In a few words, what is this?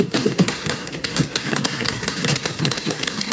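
typewriter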